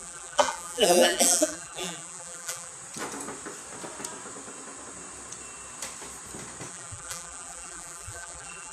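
A person's short, loud throaty burst, like a cough, about a second in. It is followed by scattered light taps and knocks of plastic tumblers being handled and set down on a table.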